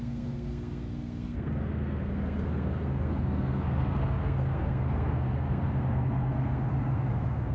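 Twin Pratt & Whitney R-2800 eighteen-cylinder radial piston engines of a Curtiss C-46 Commando running in flight, a steady low drone. About one and a half seconds in it becomes fuller and a little louder.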